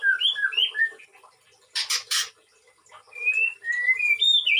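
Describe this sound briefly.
White-rumped shama (murai batu) singing through its moult.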